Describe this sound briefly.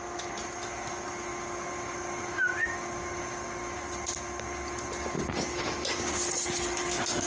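Bichon frise whimpering: three short, high whines.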